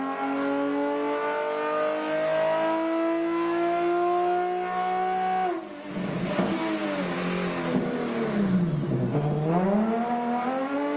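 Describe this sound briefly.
Nissan-based Sodemo race engine running on a dynamic engine dyno.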